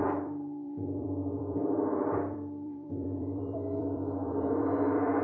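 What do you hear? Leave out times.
Crystal singing bowls ringing: one steady low hum held throughout, under repeated swells of brighter overtones that build and fall away.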